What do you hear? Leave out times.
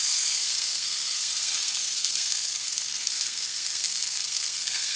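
Beef steak sizzling in butter in a cast iron skillet while being spoon-basted: a faint, steady frying hiss with a few light clicks.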